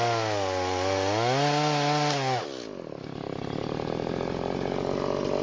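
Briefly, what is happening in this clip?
Gasoline chainsaw cutting into a dead Osage orange limb. After a few short knocks.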